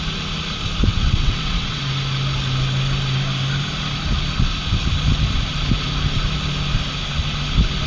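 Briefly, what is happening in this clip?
Two jet skis running out on the water, their engines droning steadily with pitch shifting up and down as they manoeuvre, over the gusty rumble of wind on the microphone.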